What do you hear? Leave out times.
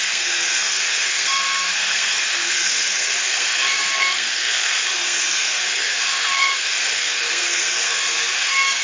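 CNC router spindle carving a relief pattern into a wooden panel: a steady high hiss with a thin whine that comes and goes.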